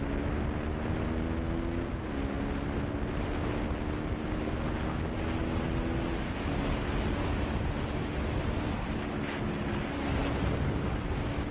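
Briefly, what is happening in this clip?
KTM RC200's single-cylinder four-stroke engine, first ticking over and revved briefly a few times at a standstill.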